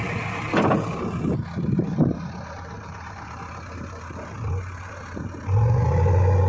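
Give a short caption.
Diesel engine of a JCB 3DX backhoe loader running.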